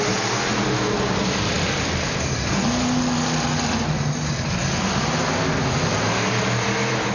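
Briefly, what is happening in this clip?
Monster truck engine revving loud, its pitch rising and falling as the truck drives in tight circles on the dirt.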